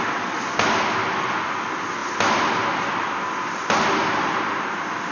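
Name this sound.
forging hammer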